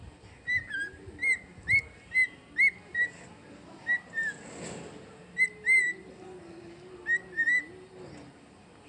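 Cockatiel whistling a string of short, chirpy notes, each bending up and back down, in three runs with short pauses between them.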